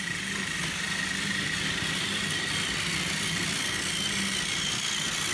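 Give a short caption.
Plarail battery-powered toy trains running on plastic track: small electric motors whirring and wheels rattling.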